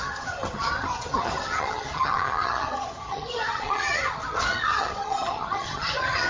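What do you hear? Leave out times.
Many children's voices at once, chattering and calling out as a group of children play, with no single voice clear.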